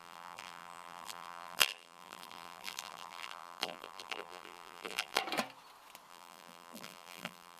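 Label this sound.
cartridge cases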